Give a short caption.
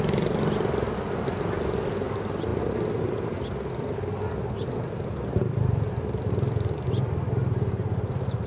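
Rolls-Royce Trent 700 jet engines of an Airbus A330-300 rumbling during its landing roll.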